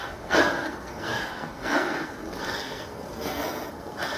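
A cyclist breathing hard and fast while pedalling uphill, a loud breath about every two-thirds of a second over a steady background hiss. The breathing is the strain of a long, steep climb, with the rider's heart rate around 165.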